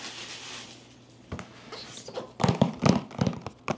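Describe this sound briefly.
Packaging being handled during an unboxing.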